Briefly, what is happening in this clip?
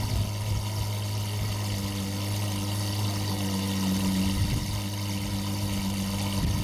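Lamborghini Aventador's V12 idling with a steady low note.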